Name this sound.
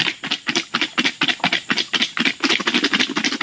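snail shells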